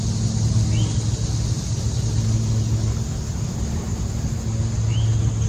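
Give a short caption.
Steady high-pitched insect chorus in summer woods.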